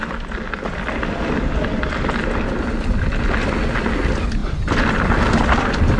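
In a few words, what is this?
wind noise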